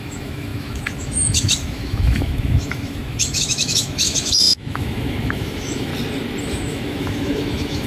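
Small birds chirping in quick runs of high notes, once about one and a half seconds in and again from about three and a half to nearly five seconds, over a low steady rumble. The sound briefly drops out just before the five-second mark.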